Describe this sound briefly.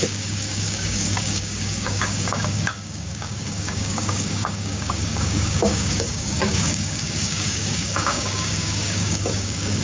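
Sliced lemongrass and chillies sizzling in hot oil in a metal wok, a steady high hiss.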